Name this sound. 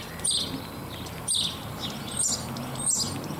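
songbird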